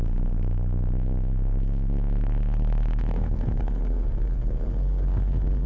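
Vehicle engine drone heard from inside the moving vehicle: a steady low hum with road noise, recorded so loud that it is distorted.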